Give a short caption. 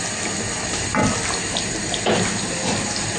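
A pot of fish and potato curry simmering while being stirred with a wooden spoon, a wet liquid sound throughout.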